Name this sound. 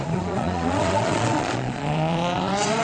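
race car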